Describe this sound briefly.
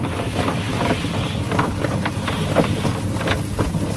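Drum-type chicken plucker spinning, with water from a hose spray nozzle splashing into the drum.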